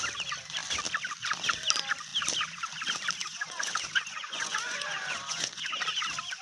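A flock of 12-to-14-week-old chickens, mostly black Jersey Giants, calling together: many short, overlapping chirps and clucks without a break.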